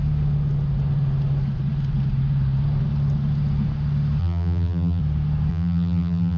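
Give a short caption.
1948 Chrysler Town & Country's straight-eight engine running steadily under way, heard from the driver's seat.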